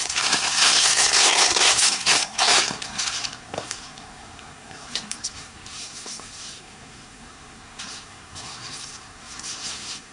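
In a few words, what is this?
plastic wrap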